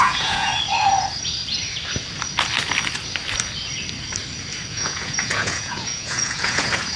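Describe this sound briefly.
Forest ambience.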